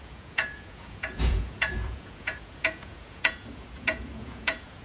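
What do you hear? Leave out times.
Early-1930s F.M.S. Mauthe box wall clock ticking.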